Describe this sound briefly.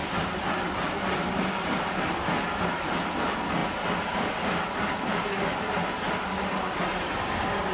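Rebuilt Bulleid Light Pacific steam locomotive No. 34052 pulling away with its train: steady steam hiss with a pulsing exhaust beat.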